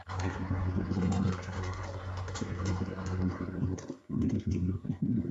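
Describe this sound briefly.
A steady low mechanical hum, like a motor running, fills the room, with scattered short clicks from a computer mouse as folders are opened and scrolled.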